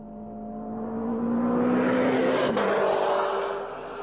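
A car passing by at speed. Its engine note grows louder and climbs slightly, then drops sharply in pitch as it passes about two and a half seconds in, and fades away.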